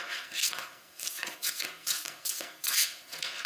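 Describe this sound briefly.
A tarot deck being shuffled by hand, a fast, irregular run of crisp card swishes and flicks, with cards laid down on a cloth-covered table.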